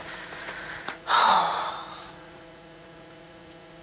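A person's sudden loud breath, a sigh, heard close on a clip-on microphone; it comes about a second in and trails off over about a second, falling in pitch.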